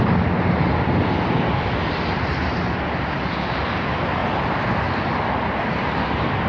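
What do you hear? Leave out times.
Steady noise of city road traffic.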